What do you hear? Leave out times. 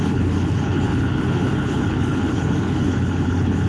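Cabin noise of a high-wing turboprop airliner in cruise: a steady deep drone with a strong low hum and fainter higher tones, heard from inside the cabin.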